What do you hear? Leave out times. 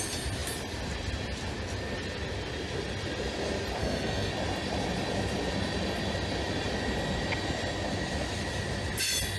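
Freight cars of a mixed manifest train rolling past at close range: a steady rumble of steel wheels on rail.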